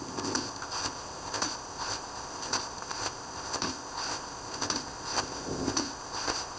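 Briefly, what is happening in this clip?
Walking steps jolting a body-worn camera.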